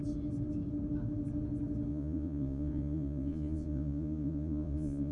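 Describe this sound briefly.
Cabin noise of an Airbus A330-300 taxiing on idle engines: a steady low rumble under a constant hum, with a few faint clicks.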